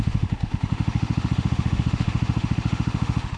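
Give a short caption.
Brixton Felsberg 250 motorcycle's single-cylinder engine: the bike rides in and stops.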